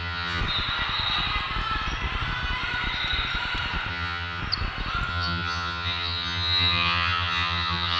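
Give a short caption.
Many voices, players and spectators, talking and calling out over an echoing hall, with occasional thuds of a volleyball being played.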